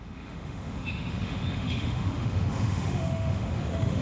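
Frecciarossa high-speed electric train running in along the platform, a steady low rumble that fades in from silence and grows louder. Short high wheel squeals come about one to two seconds in.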